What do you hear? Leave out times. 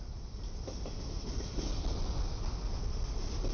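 Freight train of loaded trash containers on flatcars rolling past: a steady rumble of steel wheels on rail with rhythmic clickety-clack as the wheels cross rail joints.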